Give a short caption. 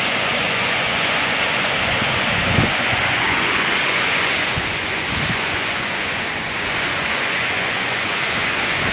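Steady rush of a fast river's white water, running high with snowmelt.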